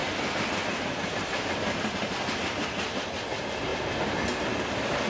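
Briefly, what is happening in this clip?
Freight train wagons (gondolas, boxcars and hopper cars) rolling past on the near track: a steady rumble with the wheels clacking over the rail joints.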